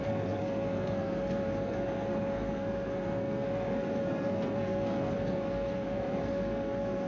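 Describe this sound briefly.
Caterpillar 140G motor grader's six-cylinder diesel engine running steadily as the grader drives along a sealed road, heard from inside the cab, with a constant whine held over the engine drone.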